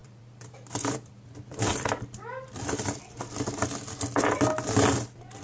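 A pile of metal coins clinking and clattering as a strong block magnet is pushed into them and lifted, the coins snapping onto the magnet and knocking against each other. The clatter comes in irregular bursts from about half a second in and is loudest past the middle.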